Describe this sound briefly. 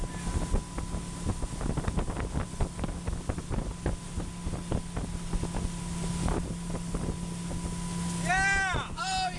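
A tow boat's engine running steadily at towing speed, with water rushing in the wake and wind buffeting the microphone.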